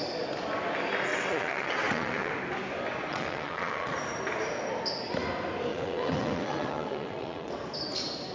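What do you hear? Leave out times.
Youth basketball game in an echoing gym: a basketball bouncing on the hardwood court under a steady mix of players' and spectators' voices calling out.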